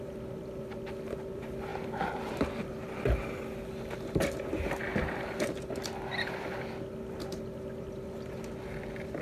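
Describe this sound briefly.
Knocks, clunks and rustling scrapes as a vacuum cleaner's wand and floor head are handled on carpet.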